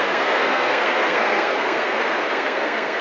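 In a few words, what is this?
creek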